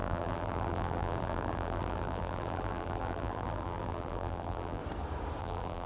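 Steady roar of heavy road traffic on a busy multi-lane highway, an even, unbroken noise with a low rumble underneath.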